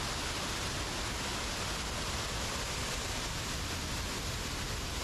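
Waterfall rushing: a loud, steady wash of falling water, with a heavy low rumble.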